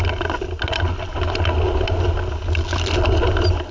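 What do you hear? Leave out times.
Gusty wind buffeting the microphone aboard a Tiwal 3 inflatable sailing dinghy, with water rushing along the hull.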